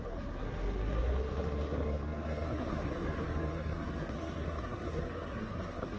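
Wind rumbling over the microphone of a camera riding on a moving bicycle, with steady road noise beneath; the rumble swells for a couple of seconds about half a second in.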